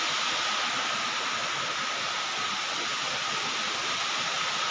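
Waterfall and stream water rushing, a steady, even noise without breaks.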